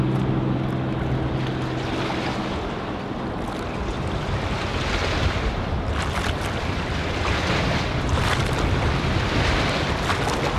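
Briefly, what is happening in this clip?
Doral Monticello sports cruiser's MerCruiser six-cylinder diesel running at speed on the water.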